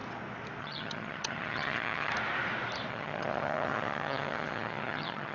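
A passing vehicle's rushing noise swells and fades over a steady outdoor background, peaking about one and a half to three and a half seconds in. Faint high bird chirps repeat throughout, and two sharp clicks sound, one near one and a half seconds in and one near the end.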